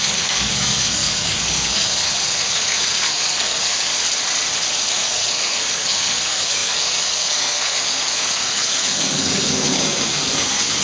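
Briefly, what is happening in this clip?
Heavy rain falling steadily during a thunderstorm.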